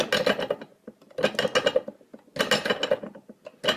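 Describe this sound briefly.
Arbor press pressing the pins out of a spade pin connector held in locking pliers.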